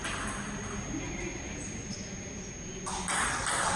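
Celluloid-type table tennis ball being struck by rubber-faced bats and bouncing on the table at the start of a rally: a few quick, sharp clicks from about three seconds in, after a steady quiet background.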